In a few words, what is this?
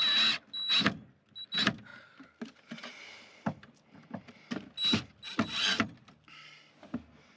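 drill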